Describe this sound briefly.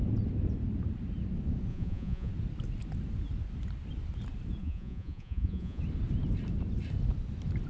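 Strong gusty wind buffeting the microphone: a heavy low rumble that swells and eases in gusts, with a few faint ticks above it.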